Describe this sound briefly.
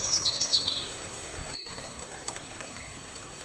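Small birds chirping and singing.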